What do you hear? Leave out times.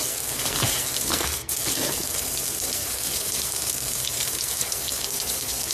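Steady faint hiss with scattered light crackles.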